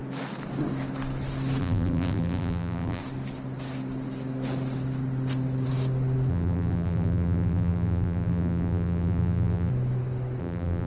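A steady engine drone slowly getting louder. In the first half, dry leaves crunch and rustle underfoot.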